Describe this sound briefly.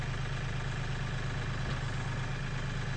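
Compact tractor engine idling steadily.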